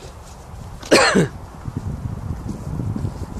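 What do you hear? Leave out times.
Low, irregular rumbling on the microphone.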